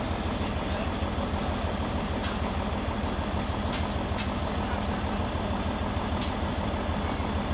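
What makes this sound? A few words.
forklift engine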